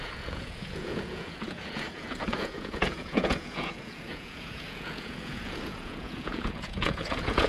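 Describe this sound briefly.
Mountain bike descending a dirt singletrack: tyres running over dirt and wind buffeting the microphone, with repeated sharp knocks and rattles from the bike over bumps.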